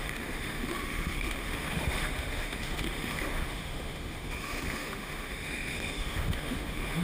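Water sloshing and splashing around an inflatable kayak being paddled through choppy surf, with wind on the microphone. A few faint knocks come through.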